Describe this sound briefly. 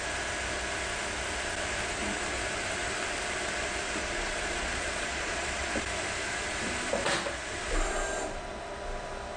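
Anycubic Kobra 3 3D printer running, a steady whir of fans and motors with a faint whine.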